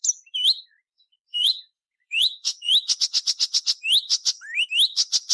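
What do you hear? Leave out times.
Marsh warbler singing.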